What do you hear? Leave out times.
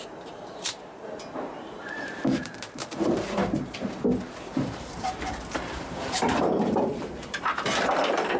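Pieces of firewood knocking and clattering as they are handled and loaded into a steam locomotive's firebox during firing up. Scattered single knocks.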